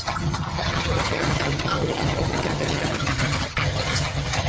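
Heavy rain falling steadily, a constant hiss dotted with the ticks of countless drops.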